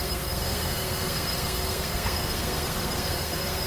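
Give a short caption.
ESCO PM III 1530 abrasive fast-wire CNC profile saw running steadily while it cuts a dense polyisocyanurate (PIR) foam block: a low hum with several steady whining tones over a noisy hiss.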